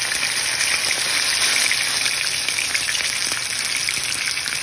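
A seasoned T-bone steak sizzling in hot oil in a frying pan: a steady frying hiss with scattered small crackles.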